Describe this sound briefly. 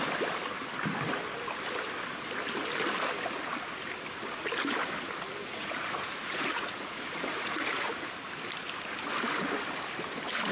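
Water lapping and splashing against the hull of a small boat in irregular swells.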